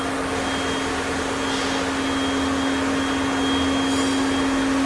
eisenhüttenstadt - friedrich-wolf-theater: renovierungsarbeiten
21 September 2009